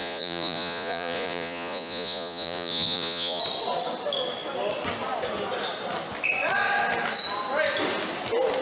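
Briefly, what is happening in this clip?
Basketball game sound in a gymnasium: a basketball bouncing on the hardwood floor amid crowd chatter, with sneakers squeaking on the court.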